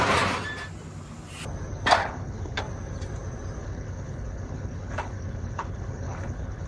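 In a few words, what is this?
truck engine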